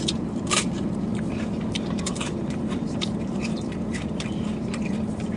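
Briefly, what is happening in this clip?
Mouth sounds of ice cream cones being eaten: wet licking, smacking and small bites.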